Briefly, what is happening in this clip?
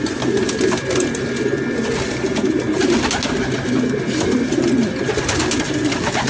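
A flock of caged domestic pigeons cooing continuously, many low warbling coos overlapping.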